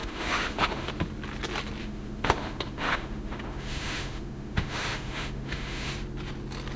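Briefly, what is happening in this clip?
Beeswax food wrap crinkling and crackling as hands fold and press it around a cabbage head.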